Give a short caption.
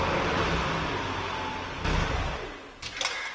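Audi RS3 8Y's 2.5-litre five-cylinder running through an exhaust with its flaps held fully open.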